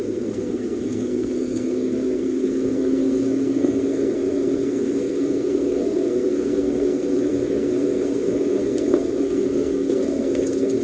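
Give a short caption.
Car engine and tyre noise heard from inside the cabin.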